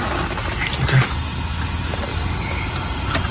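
Low, steady hum of background noise inside a parked car with the engine off, with a single spoken "okay" about half a second in.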